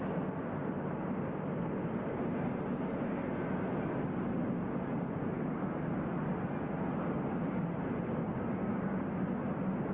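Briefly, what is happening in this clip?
Jet airliner engine noise from four-engined airliners, a Boeing 747 and a Boeing 707, moving on the airfield. It is heard as a steady, even noise that does not rise or fall.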